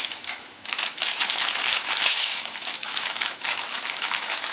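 Christmas wrapping paper on a gift crinkling and rustling as a Bouvier des Flandres tugs at it with her mouth. There is a brief lull just under a second in.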